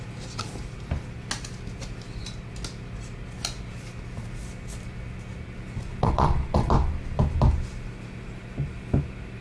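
A sleeved trading card being slid into a rigid plastic top loader: faint plastic clicks, with a cluster of louder scrapes and clicks about six and a half to seven and a half seconds in and two more near the end.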